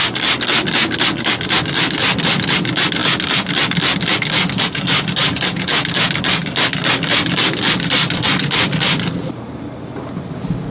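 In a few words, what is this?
spice shaker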